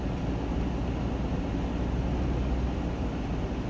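Steady low rumble of engine and tyre noise heard inside a four-wheel-drive vehicle's cabin, cruising at about 80 km/h on winter tyres over an icy, snow-covered highway.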